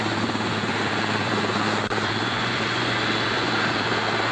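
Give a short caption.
Sikorsky HH-3F Pelican helicopter running on the ground with its twin turbine engines and main rotor turning. It makes a steady loud rush with a low hum and a thin high turbine whine over it.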